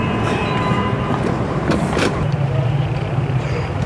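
A vehicle engine running steadily with a low hum, broken about two seconds in by a brief loud rush of noise.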